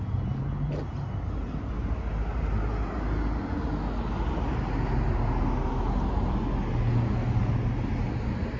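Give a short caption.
A car driving past on the street.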